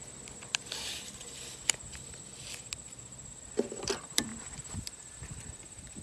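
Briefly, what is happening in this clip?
Masking tape and scissors being handled.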